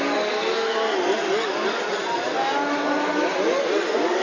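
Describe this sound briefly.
Several large-scale RC Formula 1 cars with small petrol two-stroke engines racing at once. Their overlapping engine notes rise and fall as each car accelerates and lifts off through the corners.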